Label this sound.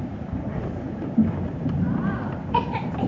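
voices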